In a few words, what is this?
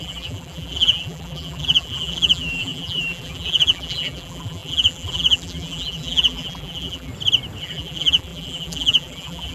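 cricket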